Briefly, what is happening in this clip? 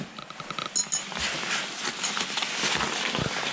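Irregular rustling and scraping of backpack fabric as a curved carbon fiber frame rod is worked into its tight sleeve, with small clicks of the rod and buckles.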